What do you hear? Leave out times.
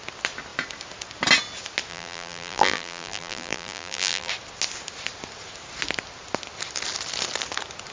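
Log campfire crackling, with irregular sharp pops and snaps from the burning wood, a few much louder than the rest.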